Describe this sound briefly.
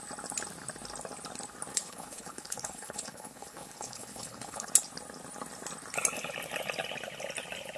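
Water bubbling and percolating in a glass dab rig as a dab is pulled through it; the rig is fitted with a core reactor banger, which makes it bubble differently than a thermal banger.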